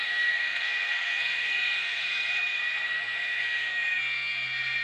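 GE J79 turbojet engine running, heard from about 200 yards: a steady loud rushing roar with a high whine, which sags slightly in pitch about four seconds in.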